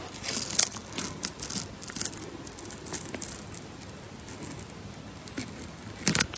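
Dried green tea peel-off mask being peeled from the skin: faint tearing and crackling with scattered small clicks, and a louder cluster of crackles near the end.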